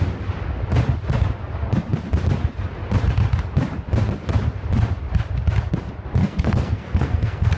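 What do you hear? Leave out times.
Fireworks display: aerial shells bursting in a rapid, continuous barrage of bangs.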